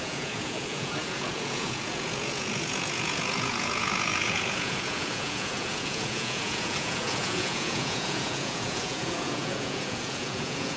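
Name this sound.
model train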